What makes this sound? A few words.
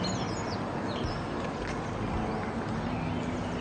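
birds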